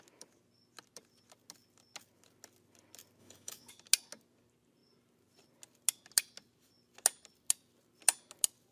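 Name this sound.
pipe cutter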